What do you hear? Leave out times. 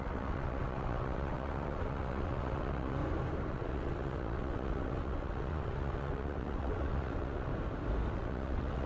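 Bulldozer's diesel engine running steadily, with a deep, continuous drone.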